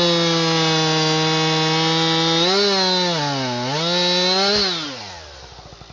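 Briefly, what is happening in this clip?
Husqvarna 585 two-stroke chainsaw with an expansion chamber pipe, revved to full throttle and cutting through a frozen log under light pressure. The engine holds a steady high pitch with a few brief dips.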